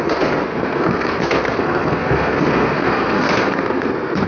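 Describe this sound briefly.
Chinese New Year firecrackers and fireworks going off all over a city.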